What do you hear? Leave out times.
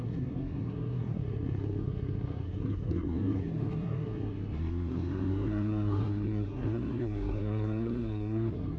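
Dirt bike engine ridden hard on an off-road race course, its pitch rising and falling over and over as the throttle is opened and shut and the gears change, with the odd knock and rattle.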